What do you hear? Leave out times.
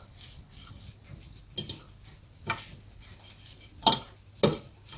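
Scattered sharp clinks and taps of metal kebab skewers and dishes being handled as minced meat is pressed onto the skewers, about eight in all at uneven spacing.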